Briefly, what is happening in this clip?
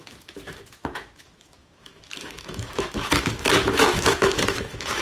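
Cardboard box and its packing being opened by hand.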